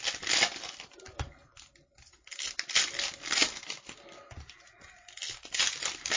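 Plastic-foil trading card pack wrappers being torn open and crinkled by hand, in three bursts of crinkling a couple of seconds apart.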